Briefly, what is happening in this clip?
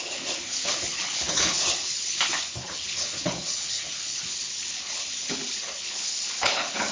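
Metal clattering and rattling from an oven's pull-out storage drawer. Scattered knocks.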